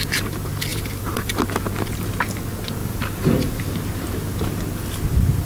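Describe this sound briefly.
Plastic retaining clips being slid sideways into the slots of a plastic windscreen cowl panel by hand, giving a string of small plastic clicks and snaps.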